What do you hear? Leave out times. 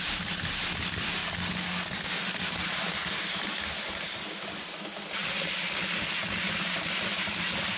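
KATO N-gauge E257 series 2000 model train running on layout track.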